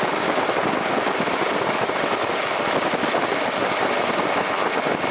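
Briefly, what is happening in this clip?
Helicopter noise heard from on board: a steady, loud rush with a thin, constant high whine above it.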